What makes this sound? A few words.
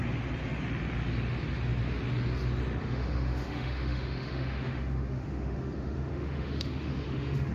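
engine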